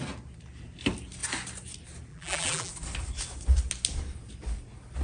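Handling noise around a plastic-wrapped electric fireplace: scattered rustling of the plastic wrap, with a few light knocks and clicks, one near the start, one about half a second in and one about three and a half seconds in.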